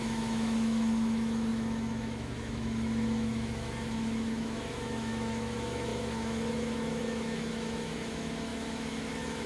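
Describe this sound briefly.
Truck-mounted carpet-cleaning unit running steadily, its engine and vacuum blower giving a constant hum that swells slightly now and then.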